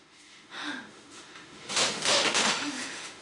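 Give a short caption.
Corrugated cardboard of a large shipping box being torn open by hand, in several short ripping tears.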